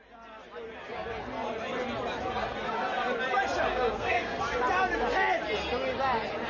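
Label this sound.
crowd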